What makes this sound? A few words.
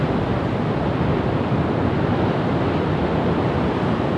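ocean waves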